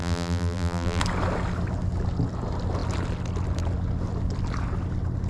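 A boat engine running steadily as a low even hum, with wind on the microphone and a few faint clicks.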